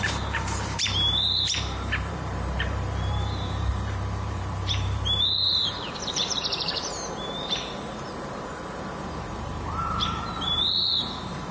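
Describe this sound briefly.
Small birds calling repeatedly near a perched red-tailed hawk that is eating its kill.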